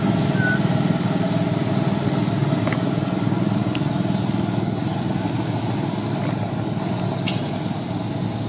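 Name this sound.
engine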